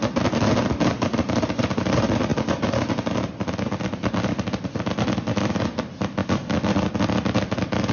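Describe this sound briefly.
Fireworks going off in a dense, unbroken barrage of rapid-fire bangs and crackling.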